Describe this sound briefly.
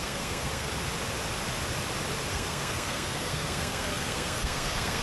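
Kuang Si Falls cascades: a steady rush of falling water that grows gradually louder.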